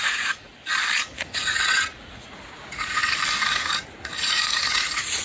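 A hand tool scraping over concrete in about five strokes, each lasting under a second to a second and a half, with short pauses between them.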